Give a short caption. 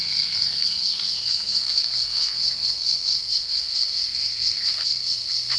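Cicadas singing in a loud, steady chorus with a fast, even pulse.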